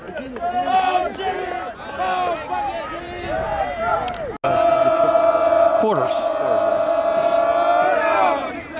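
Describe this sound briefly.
Several players' voices shouting and cheering over one another.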